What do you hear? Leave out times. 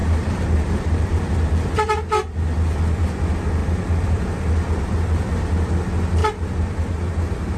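Diesel engine of a Hino AK3HR Ranger bus running with a steady low drone.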